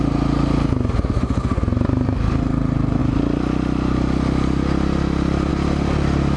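Yamaha Raptor 700 quad's single-cylinder four-stroke engine running under throttle on a dirt track, with wind and tyre rush. The engine note wavers about a second in, then holds steady.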